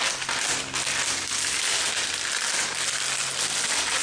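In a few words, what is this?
plastic bag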